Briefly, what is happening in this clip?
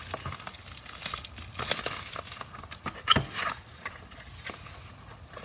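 A cardboard charger box being opened by hand and a ToolKitRC M4Q charger lifted out of it: scattered rustles, scrapes and light knocks of card and plastic.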